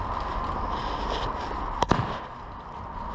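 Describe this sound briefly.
Close rustling and scraping of brush and gear against the microphone.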